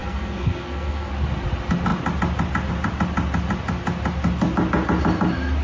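Knuckles rapping on a glass tabletop: a rapid run of light knocks, about six a second, starting about two seconds in and growing louder before stopping near the end.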